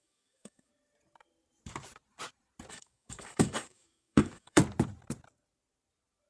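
A run of separate knocks and thuds over about three and a half seconds.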